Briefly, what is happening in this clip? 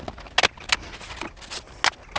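Snap-fit clips of a laptop's bottom cover popping loose one after another as it is worked off by hand, giving many sharp, irregular clicks.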